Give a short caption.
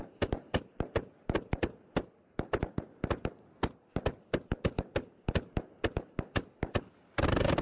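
An 81-shot Dempsey Roll fireworks cake firing salute shots.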